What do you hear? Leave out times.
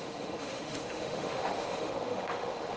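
Beef brisket and radish sizzling in a hot black pot while being stirred with a wooden spoon.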